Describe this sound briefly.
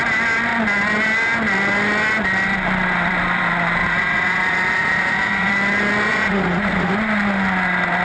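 TM K9B 125cc two-stroke shifter kart engine running hard on track, heard from onboard the kart. Its pitch climbs and drops over and over as it accelerates and backs off through the corners.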